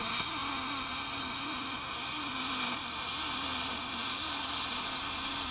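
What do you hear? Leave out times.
MIG welding arc on an aluminum flatbed frame.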